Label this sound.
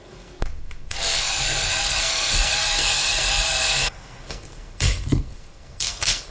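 power drill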